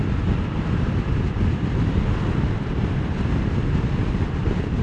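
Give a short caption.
Steady wind rush buffeting the microphone of a rider on a Vespa scooter at road speed, an even low roar with no breaks.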